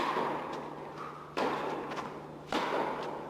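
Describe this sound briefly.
A tennis rally in an indoor hall: the ball is struck by rackets and bounces on the court, each hit a sharp pop with a long echo off the hall.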